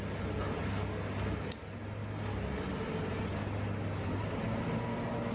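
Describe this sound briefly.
Diesel engine of a Hitachi Zaxis high-reach demolition excavator running under hydraulic load, its revs stepping up and easing back as the boom works.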